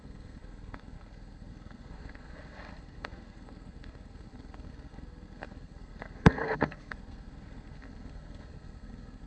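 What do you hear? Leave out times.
Steady low rumble of handling and movement noise from a camera mounted on an airsoft sniper rifle.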